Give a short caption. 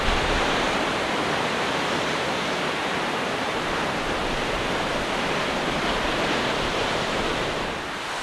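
Steady rush of wind and choppy sea.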